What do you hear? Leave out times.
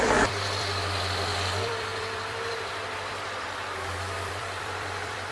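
Timber truck's loader crane at work: engine and hydraulics running under load, with a whine that rises and falls as the crane swings and grabs logs.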